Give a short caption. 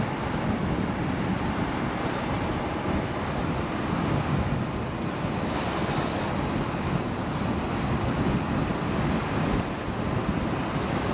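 Steady rush of wind buffeting the microphone on a moving motorcycle, mixed with the bike's engine and road noise while it rides along at street speed.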